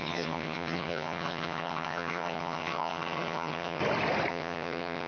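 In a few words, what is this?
stream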